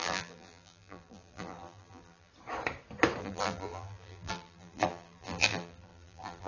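Wooden spoon stirring neck bones and chopped onions in a pot, with irregular knocks and scrapes against the pot.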